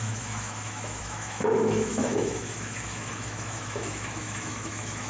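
Steady running-water hiss and hum from the bathroom plumbing. About one and a half seconds in, a sudden loud metallic scrape and squeak, lasting under a second, as a tool grips and turns the chrome angle stop valve.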